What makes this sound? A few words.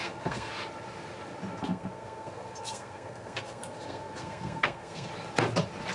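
spice shaker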